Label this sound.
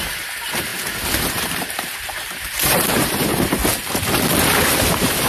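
palm leaves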